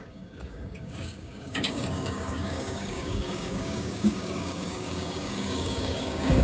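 Water rushing into a newly installed heat pump water heater as its cold-water supply valve is opened and the tank begins to fill. A sharp click about one and a half seconds in, then a steady hiss of flowing water that grows louder.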